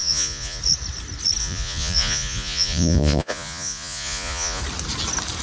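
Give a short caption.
Field ambience.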